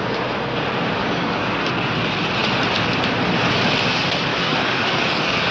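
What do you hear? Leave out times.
1950s sedan engine running with steady road and engine noise.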